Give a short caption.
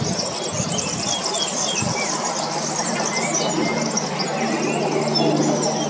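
Outdoor ambience of insects chirping and small birds calling over a steady low hum.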